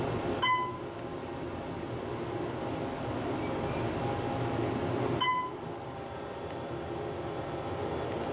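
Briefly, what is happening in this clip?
Steady hum and rumble of an OTIS Series 1 hydraulic elevator car travelling upward, heard from inside the cab.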